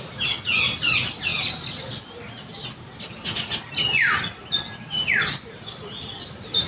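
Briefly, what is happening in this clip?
Birds chirping.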